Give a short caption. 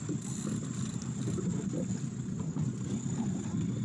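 Mercury outboard motor on a small inflatable boat running, with water noise against the hull.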